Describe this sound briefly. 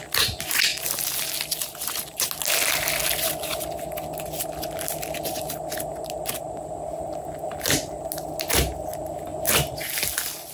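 Glossy slime squeezed and pressed by hand, giving irregular sharp pops and clicks with a few short squelching stretches.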